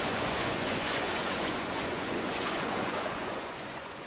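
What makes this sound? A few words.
surf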